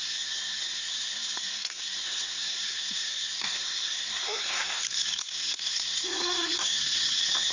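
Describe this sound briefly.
A steady, high-pitched drone of jungle insects.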